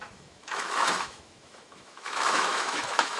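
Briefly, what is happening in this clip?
Snow-bike track kit, a rubber track on its metal frame, being pulled off a dirt bike and dragged over a concrete floor: a string of scrapes and clanks.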